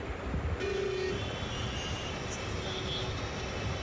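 Road noise heard from inside a moving car: a steady low engine and tyre rumble, with a short vehicle horn toot about a second in.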